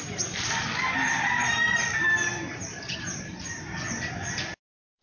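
A rooster crowing once, a drawn-out call about half a second in, over repeated quick high chirps from small birds. The sound cuts out completely for half a second near the end.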